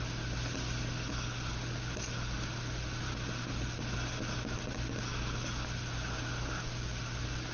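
Pen tip making small strokes and taps on paper, heard as scattered, irregular faint ticks over a steady low hum.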